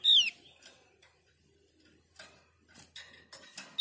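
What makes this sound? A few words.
white-eye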